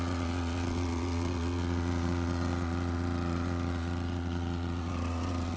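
Small two-stroke petrol engine of a Jamal 708 knapsack power sprayer running steadily, driving the sprayer's pump.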